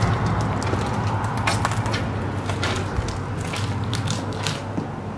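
Footsteps crunching over broken glass and debris: a string of irregular crunches and clicks.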